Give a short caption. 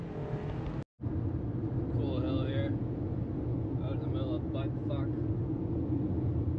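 Steady low road and engine noise inside the cabin of a car cruising on a highway.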